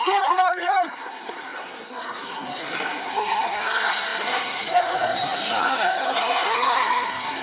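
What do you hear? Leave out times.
Basketball play on a hardwood gym floor: sneakers squeaking in many short chirps and a basketball bouncing. Voices call out, echoing in the hall.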